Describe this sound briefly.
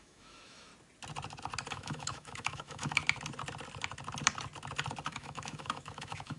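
Typing on an Emstone Groove T87A tenkeyless mechanical keyboard fitted with Gateron silent brown switches: a quick, dense run of keystrokes.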